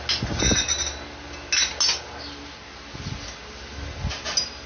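Small metal parts of a Yamaha NMAX 155's CVT variator clinking and knocking as they are handled: a handful of sharp clinks, with a few dull knocks in between.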